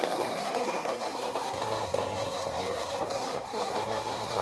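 Electric hand blender with a chopper bowl attachment running steadily, blending a wet mix of sauce ingredients into a paste.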